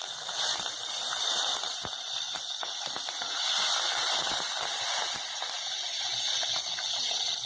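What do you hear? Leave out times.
Curry leaves dropped into hot oil with cumin seeds and garlic, sizzling hard with many small sharp pops and spatters.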